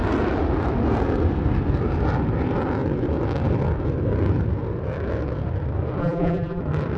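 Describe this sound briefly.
F-35A Lightning II fighter jet's single Pratt & Whitney F135 afterburning turbofan, loud and continuous as the jet flies past.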